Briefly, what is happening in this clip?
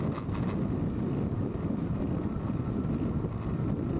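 Wind buffeting a handlebar-mounted GoPro Hero 2 on a moving bicycle in a strong wind, a steady low rumble mixed with the bike's road noise.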